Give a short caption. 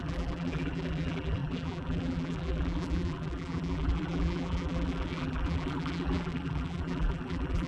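A road vehicle's engine running in traffic with steady road rumble. Its pitch rises and falls as it speeds up and slows.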